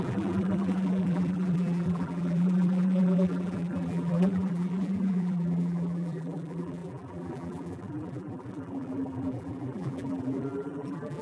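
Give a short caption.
Mazda RX-8's twin-rotor Renesis rotary engine, heard from inside the cabin, under hard acceleration on track.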